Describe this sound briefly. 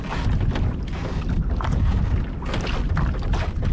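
Wind buffeting the microphone in a steady low rumble, with water lapping against the hull of a small wooden outrigger boat.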